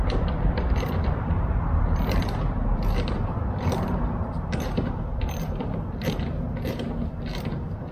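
Hand ratchet clicking in short back-strokes, about one to two clicks a second, as a bolt on the landing gear leg's attach plate is run down.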